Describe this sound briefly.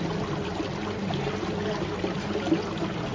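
Water trickling and splashing steadily from several small tiered cascade water features running together, spilling from bowl to bowl.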